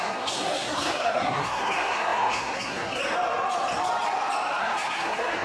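Basketball bouncing on a hardwood gym floor as a player dribbles, with repeated sharp thuds over the chatter and shouts of a crowd.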